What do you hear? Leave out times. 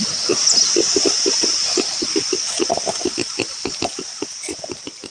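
Fingers dabbing and smearing wet black paint on a rough cement flowerpot: a quick run of soft, sticky taps over a steady high whine.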